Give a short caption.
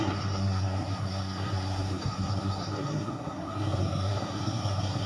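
Komatsu long-reach excavator's diesel engine running steadily while it digs mud, with a steady high tone over the low engine hum.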